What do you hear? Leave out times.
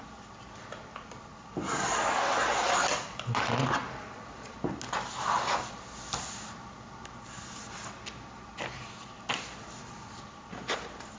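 Paper and a metal ruler being handled on a cutting mat.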